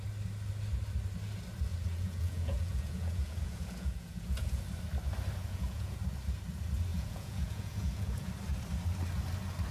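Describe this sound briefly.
A 1979 International Harvester Scout's engine runs with a low, uneven rumble as the truck creeps along a rough dirt track.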